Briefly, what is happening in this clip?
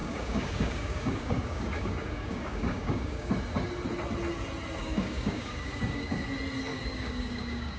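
Tokyo Metro Tozai Line electric commuter train running into the station: wheels clacking rhythmically over the rail joints.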